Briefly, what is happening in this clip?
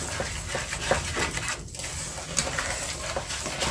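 Stirring a mix of apple compote, lemon juice and sugar in a saucepan, the utensil scraping and clinking irregularly against the pan.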